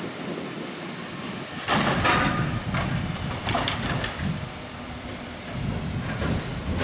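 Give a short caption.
Peterbilt 320 garbage truck with a Dadee Scorpion automated side-loader body working.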